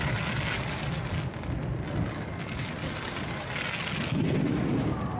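Fireworks display going off in a dense, continuous crackling barrage with low rumbling booms, with a louder burst about four seconds in.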